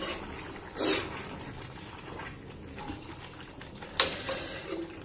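Rice, peas and potato simmering in a metal pot with a steady bubbling hiss, while a perforated metal ladle stirs through it and scrapes against the pot, sharply about a second in and again about four seconds in.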